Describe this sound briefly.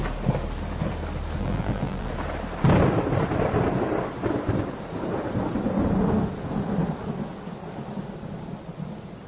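Thunder rumbling over a steady hiss of rain.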